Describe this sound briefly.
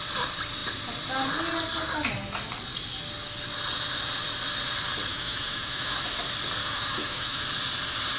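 Steady hiss of a metal surgical suction tip drawing irrigation water and blood from a tooth extraction socket while an implant drill turns in it, with a faint steady motor tone underneath.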